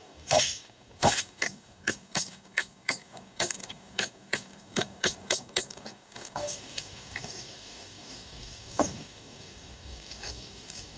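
Wood being chopped: about fourteen sharp blows, two to three a second, which stop about six seconds in, then a single knock near nine seconds.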